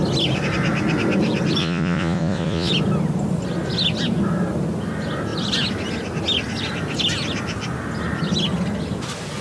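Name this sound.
bird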